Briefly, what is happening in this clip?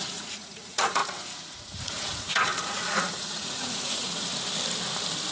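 Beef frying in a large degh, a steady sizzling hiss.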